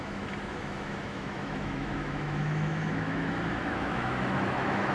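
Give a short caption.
A car drives up and passes close, its engine and tyre noise growing steadily louder.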